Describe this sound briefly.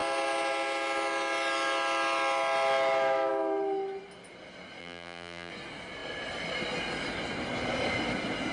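Locomotive multi-chime air horn sounding a series of long blasts for a grade crossing. Between the blasts comes a loud stretch of train rumble and rail clatter.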